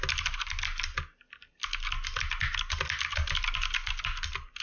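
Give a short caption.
Fast typing on a Keychron K2 hot-swappable mechanical keyboard with an aluminium frame and blue clicky switches.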